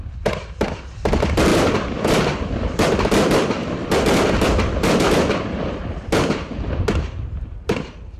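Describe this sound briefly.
Riakeo Pyro Addict 3, a 71-shot firework cake with 20, 25 and 30 mm tubes, firing in rapid succession: launch thumps, bursts and crackle.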